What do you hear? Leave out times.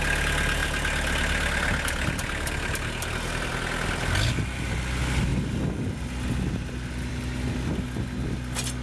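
Kubota B3200 compact tractor's three-cylinder diesel engine running steadily as the tractor is driven across gravel.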